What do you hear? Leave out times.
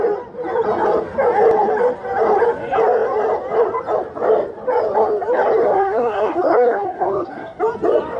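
A large pack of hunting hounds yelping and baying together.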